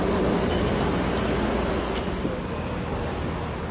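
Diesel multiple unit running through the station: a steady low engine rumble that eases off about two seconds in.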